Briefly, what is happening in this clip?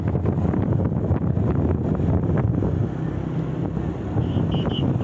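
Motorcycle engine running while riding, with wind rushing over the microphone.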